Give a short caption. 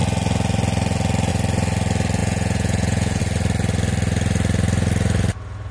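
Gasoline engine of a track-drive walk-behind snowblower running steadily under load as it throws snow.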